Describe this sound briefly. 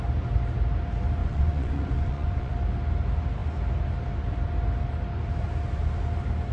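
Light rain falling as a steady hiss over a constant low rumble, with a faint steady hum.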